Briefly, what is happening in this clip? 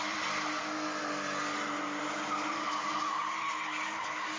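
A car drifting: its engine held at steady high revs while the tyres screech without a break.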